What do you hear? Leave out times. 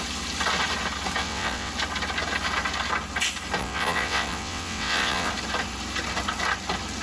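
Heavy diesel construction machinery engine running steadily.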